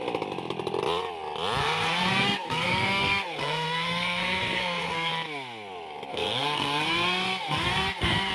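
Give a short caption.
Two-stroke petrol chainsaw cutting a tree trunk. It revs up and drops back several times in quick succession.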